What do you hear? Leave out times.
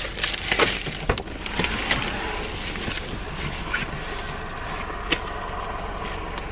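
Rustling and clicking as a delivery bag is handled and someone moves about in a car, over a low steady hum.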